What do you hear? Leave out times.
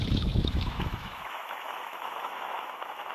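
Wind buffeting the microphone over choppy sea water, with the steady hiss and slosh of waves.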